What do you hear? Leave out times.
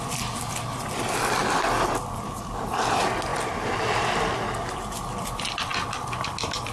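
Siamese cat eating dry kibble from a plate: crunching and chewing, heard as irregular clusters of sharp little clicks.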